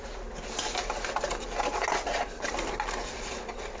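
Cardboard box being opened by hand: flaps and tab pulled and scraped against the paperboard, with scratchy rustling and a sharper snap about two seconds in.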